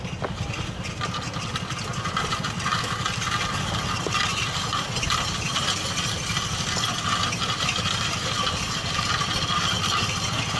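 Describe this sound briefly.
Scale-model Case steam traction engine running as it is driven, growing steadily louder as it comes close.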